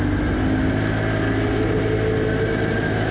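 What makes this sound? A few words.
ATV engine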